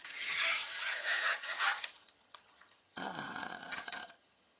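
Crinkling and rubbing of the clear plastic sheet over a diamond painting canvas as it is handled and smoothed to lay a measuring tape across it. About three seconds in comes a brief pitched sound followed by a few clicks.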